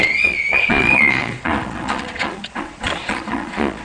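A baby kitten mewing: one long, high, thin call that wavers slightly and lasts about a second and a half. A brief burst of handling or rustling noise, the loudest sound, comes about a second in, followed by faint scattered clicks.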